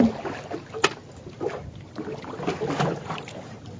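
Water splashing and dripping around a small outrigger canoe with its engine off, as a fishing line is hauled in hand over hand, with a few sharp knocks against the hull.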